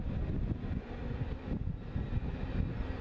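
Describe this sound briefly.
Low rumble of a Norfolk Southern intermodal freight train rolling away, slowly fading, with gusty wind buffeting the microphone.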